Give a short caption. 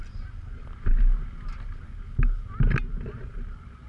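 Handling knocks on a camera mounted in a UTV cab as it is repositioned: a few sharp thumps.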